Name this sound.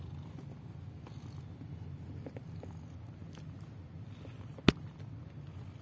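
cat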